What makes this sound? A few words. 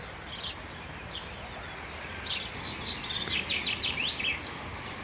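songbird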